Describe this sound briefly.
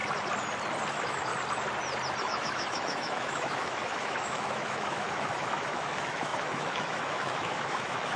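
Steady flowing water, a hot-spring stream spilling over a small waterfall. A few faint, short, high-pitched chirping trills come and go over it.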